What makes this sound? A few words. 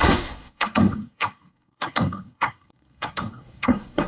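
plastic bag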